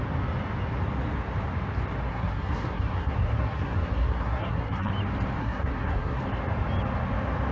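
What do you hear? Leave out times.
Steady outdoor city ambience: a low, even rumble and hiss of distant traffic.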